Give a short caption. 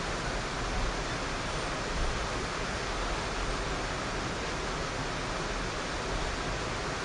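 Steady rushing noise of an Amtrak Superliner passenger car running at speed, heard from inside: wheels on rail and car body rumble, with a deep low rumble underneath.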